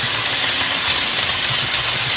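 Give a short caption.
Model railway Warship diesel locomotive and its coaches running on the track: a steady motor and wheel hum with many small rail clicks.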